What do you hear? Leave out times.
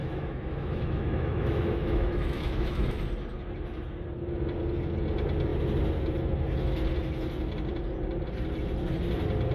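Mercedes-Benz Citaro single-deck bus on the move, heard from inside the passenger saloon: a steady engine and drivetrain drone over road rumble and cabin noise.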